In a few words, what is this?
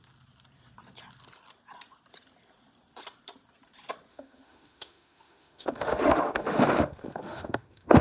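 voice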